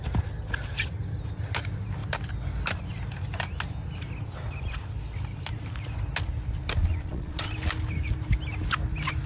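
Plastic toy lightsaber blades clacking together: about a dozen sharp strikes at uneven intervals, over a low wind rumble on the microphone.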